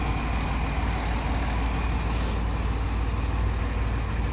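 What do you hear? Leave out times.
Diesel fire trucks idling with a steady low drone.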